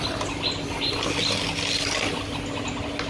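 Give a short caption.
Water trickling from a toy kitchen's sink faucet, with light clicks of small plastic toy dishes and utensils being handled.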